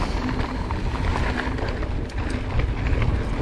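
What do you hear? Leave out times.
Wind rushing over the microphone of a mountain bike's handlebar or chest camera on a fast descent, with the rumble of knobby tyres rolling over dry dirt and rock and scattered small clicks and knocks from the bike.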